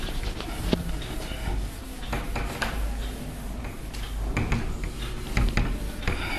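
A cloth duster rubbed across a whiteboard, wiping off marker writing in repeated short strokes.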